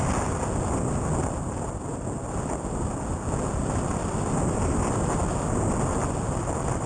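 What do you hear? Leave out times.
Wind rushing over the microphone of a camera riding on a flying model plane: a loud, steady, gusty rumble.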